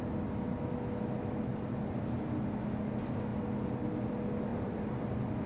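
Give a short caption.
Tea-processing machinery running in the factory hall: a loud, steady mechanical drone with a constant low hum.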